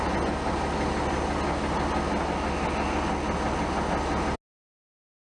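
International Harvester 1066 tractor engine running steadily, heard from inside the cab with a deep steady hum. The sound cuts off suddenly about four and a half seconds in.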